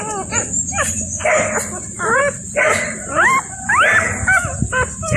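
Newborn puppies squeaking and whining in short, high calls that rise and fall in pitch, about one or two a second, with a few rougher cries among them.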